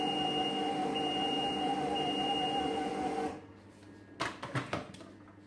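ThermoCook TC Pro M 2.0 thermocooker running on reverse to stir a thick vegetable mixture, a steady motor hum with a high whine, which stops abruptly about three and a half seconds in at the end of its 6-second timed run. A few sharp clicks follow as the lid is handled.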